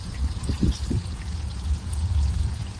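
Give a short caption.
Sliced onions sizzling in oil on a steel cooking disc over a fire, a steady fine crackle with an uneven low rumble beneath.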